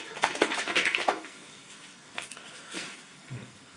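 A small bottle of silver-plating solution being handled and shaken. There is a quick run of rattling clicks in the first second and a half, then a few faint clicks from the bottle and its cap as solution is dabbed onto cotton wool.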